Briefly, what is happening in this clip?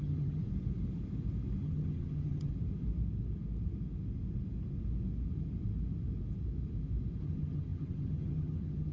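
Steady low cabin rumble inside a Boeing 737-800 on its descent: the CFM56-7B engines and airflow over the fuselage, unchanging, with faint steady tones above the rumble.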